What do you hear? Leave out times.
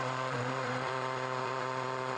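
Stihl MS880 two-stroke chainsaw running flat out under load in a chainsaw mill, ripping a lengthwise slab through a 32-inch oak log. The engine note holds steady and dips briefly a few times along the cut.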